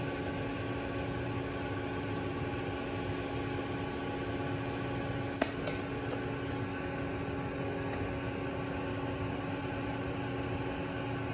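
Steady hum of a running TIG welding setup, with a sharp click about five seconds in. In the second half a TIG arc is struck to tack a 1-inch stainless steel socket-weld joint.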